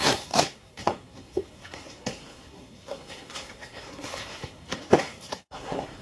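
Clear plastic and cardboard packaging of a GoPro camera box being pried open by hand: an irregular run of clicks, scrapes and crinkles as the flap is worked loose.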